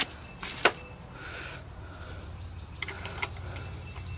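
A few light metal clicks and clinks from a small wrench and carburetor bolts being handled in the first second, then only soft faint sounds over a steady low hum.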